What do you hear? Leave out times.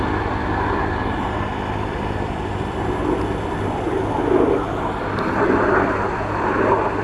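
Helicopter flying overhead, a steady rotor and engine sound whose pitch slides as it passes.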